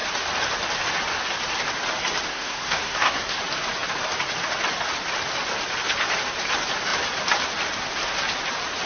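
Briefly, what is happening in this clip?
Steady rain falling, with frequent sharp drop hits standing out.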